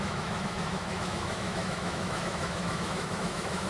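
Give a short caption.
Narrow-gauge steam train approaching, the sound of its running growing steadily louder.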